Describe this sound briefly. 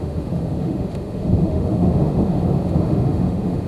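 Thunder rumbling on and on under a thunderstorm.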